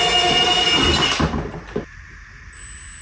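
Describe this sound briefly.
Cordless drill boring the marked holes through a tailgate trim panel.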